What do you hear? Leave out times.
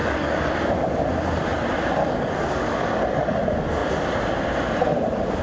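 Steady rushing noise of wind and moving water, with a faint low rumble underneath.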